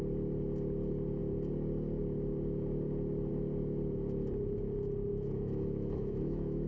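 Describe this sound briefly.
Polaris 1000 XP side-by-side's twin-cylinder engine running steadily while driving.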